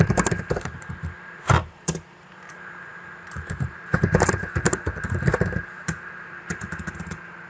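Computer keyboard typing in several short bursts of keystrokes with pauses between them.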